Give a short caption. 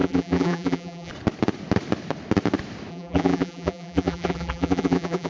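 Daylight fireworks barrage.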